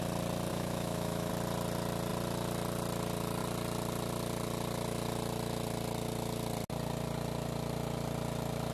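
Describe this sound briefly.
Small engine driving a large-capacity water pump, running steadily at constant speed.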